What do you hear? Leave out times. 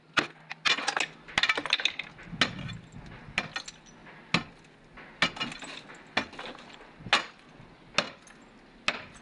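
A long bar rammed again and again into the concrete and tile front of a wall tomb niche to break it open.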